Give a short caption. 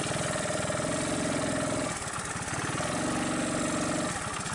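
1981 Honda ATC185S three-wheeler's 180 cc single-cylinder four-stroke engine running under way on a trail ride.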